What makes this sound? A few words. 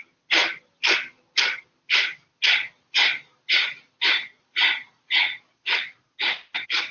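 breathing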